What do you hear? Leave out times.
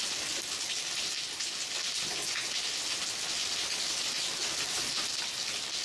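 Heavy rain pouring down steadily in a thunderstorm, a dense hiss of falling drops.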